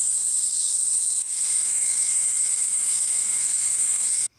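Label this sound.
insects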